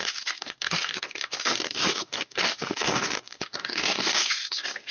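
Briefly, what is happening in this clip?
Foil wrappers of baseball card packs being torn open and crinkled in hand, a dense crackling that comes in runs with brief pauses.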